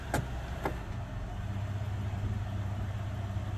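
Mercury Grand Marquis 4.6-litre V8 idling on freshly changed oil, heard from inside the cabin. There are two sharp clicks in the first second, and about a second and a half in the idle note settles into a steadier, deeper hum.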